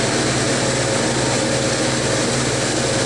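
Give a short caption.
Automatic carpet-washing machine running as a rug passes through: its rotating brushes scrub and water sprays down onto the carpet, giving a steady machine hum with a hiss of water and a low regular pulsing.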